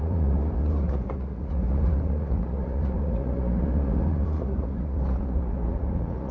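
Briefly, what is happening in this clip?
Car engine and road rumble heard from inside the cabin as the car drives on a city street.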